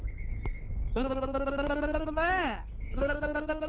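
A person's voice calling out in long, drawn-out cries, twice. Each cry is held at one pitch and ends with a quick rise and fall.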